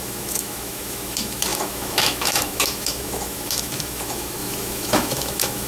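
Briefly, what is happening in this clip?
Soldering iron tip working the solder joints of a keyboard switch.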